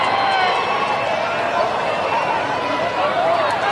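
Soccer stadium crowd ambience: a steady murmur with scattered distant shouts and voices.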